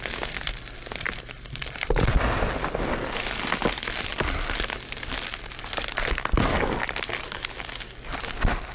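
Gym chalk being crushed and crumbled by gloved hands: dense, continuous crunching and crackling of breaking chalk, with a couple of heavier thumps.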